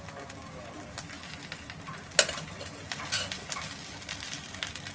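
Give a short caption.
A spatula turning and scraping through cooked pulao rice in a frying pan, with a few sharp knocks of the spatula against the pan over a faint steady low hum.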